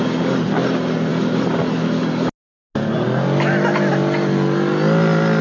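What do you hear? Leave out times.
Side-by-side off-road vehicle driving fast on a dirt track, wind noise buffeting the open cab over the engine. The sound comes in several short clips that cut off abruptly, and in one the engine's pitch climbs and steps down as it revs.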